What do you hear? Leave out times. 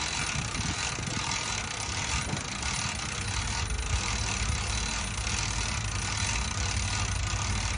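A small engine idling steadily.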